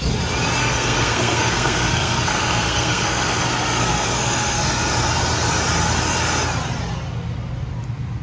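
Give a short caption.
Cordless drill running.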